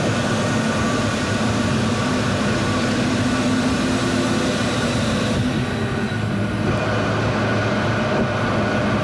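Steady road noise of a car at expressway speed, heard from inside the cabin: tyre noise with a low engine and drivetrain hum. A brighter hiss while in the tunnel drops away about five seconds in as the car comes out into the open.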